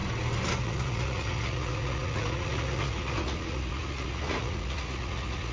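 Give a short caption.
JCB 3DX backhoe loader's diesel engine running steadily while the backhoe arm works.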